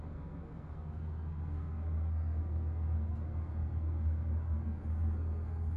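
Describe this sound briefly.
Steady low hum in an elevator cab, which the uploader blames on an obnoxious cab fan.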